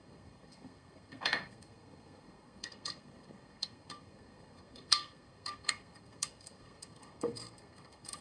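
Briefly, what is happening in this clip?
Small aluminum parts and screws being handled and fastened by hand: scattered light metallic clicks and ticks.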